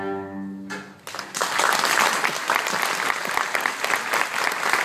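A string ensemble's final held chord fades out in about the first second. Then, after a brief pause, an audience starts applauding with dense, steady clapping that lasts to the end.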